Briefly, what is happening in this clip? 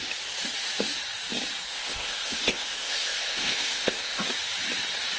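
Chopped green amaranth leaves frying in a metal kadai with a steady sizzling hiss, while a slotted metal spatula stirs them, scraping and clicking against the pan.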